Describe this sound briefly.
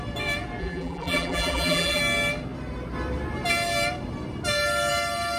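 Tractor engines running while horns toot in repeated short blasts.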